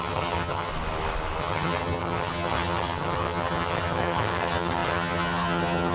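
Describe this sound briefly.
Cessna 208 Caravan cargo plane's single PT6A turboprop engine and propeller running as it taxis past, a steady loud propeller drone.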